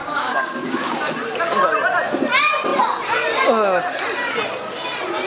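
Several children's voices talking and calling out over one another.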